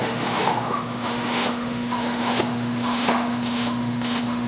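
Sandpaper rubbed by hand over dark raw denim jeans in quick, scratchy strokes, about two to three a second, sanding in the shadow and whiskering wear of a vintage wash. A steady low hum runs underneath.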